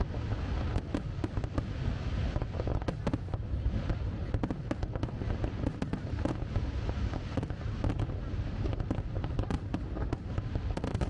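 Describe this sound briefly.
Aerial fireworks display: a dense, continuous barrage of bangs and crackling bursts over a deep low rumble.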